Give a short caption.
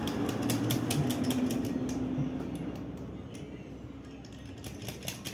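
Metal engine parts and tools clicking and clinking as a motorcycle engine's cylinder-head parts are fitted by hand.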